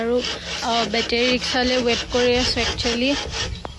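A woman talking in quick, short phrases.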